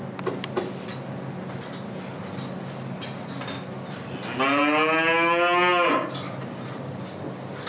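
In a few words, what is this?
cow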